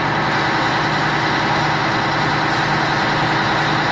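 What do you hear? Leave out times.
Fire truck's diesel engine running steadily, a constant heavy drone with a steady whine through it.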